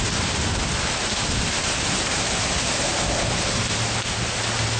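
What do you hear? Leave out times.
Heavy rain pouring steadily onto a concrete driveway, puddles and the street, a dense even hiss of rain with splashing.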